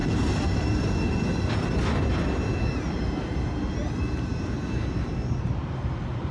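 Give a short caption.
Intermodal freight train's spine cars rolling past close by: a steady heavy rumble of wheels on rail with occasional sharp clacks.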